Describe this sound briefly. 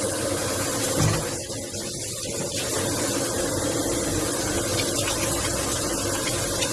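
Kitchen faucet running a steady stream into a stainless-steel sink, the water splashing over hands scrubbing and rinsing beef tripe, with a couple of light knocks in the sink.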